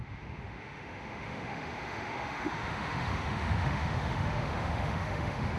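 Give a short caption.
InterCity 125 High Speed Train with Class 43 diesel power cars passing by.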